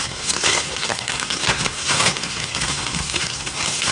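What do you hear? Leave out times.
Kraft padded mailer envelope being handled, its paper and bubble lining crinkling and crackling in quick irregular bursts.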